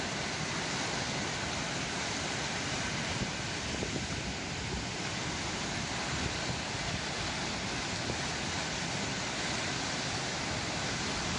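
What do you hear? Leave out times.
Floodwater of a rain-swollen stream pouring over a concrete weir and churning in the turbulent water below it, a loud, steady rushing.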